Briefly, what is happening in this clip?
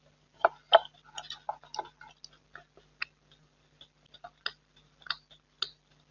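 Close-miked chewing of Indian sweets.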